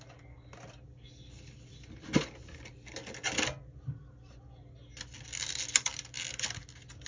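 Stiff plastic packaging being handled, crinkling and clicking in irregular bursts, with a sharp click about two seconds in and denser crinkling over the last few seconds.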